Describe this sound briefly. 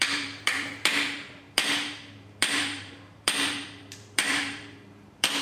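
About a dozen hammer blows on a driver held against a brass freeze plug, driving it into a Chrysler 440 cast-iron engine block.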